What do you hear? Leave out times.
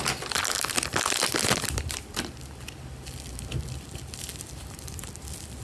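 Crinkly clear plastic wrapper being peeled off a block of soft red clay.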